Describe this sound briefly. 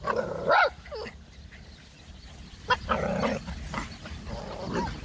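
Silver Labrador puppies yipping in short, sharp, high-pitched barks, with squeaky wavering whines in between.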